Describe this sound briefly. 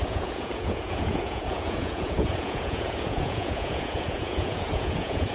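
Steady rush of a rocky mountain river flowing over stones below.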